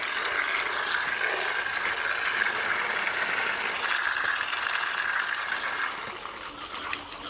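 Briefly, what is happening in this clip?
Tap water running hard and splashing onto a concrete floor as things are rinsed under it, the sound changing as hands and a bamboo basket move in and out of the stream.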